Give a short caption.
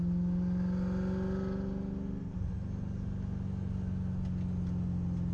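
Race car engine heard loud from inside its stripped, roll-caged cabin while lapping a track.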